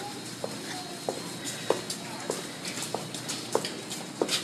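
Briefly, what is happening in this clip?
Footsteps on a concrete walkway.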